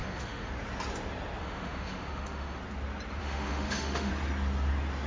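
Eating-stall background: a low steady rumble, like a nearby vehicle engine, swelling in the second half. A few light clicks of chopsticks and spoons against bowls sound over it.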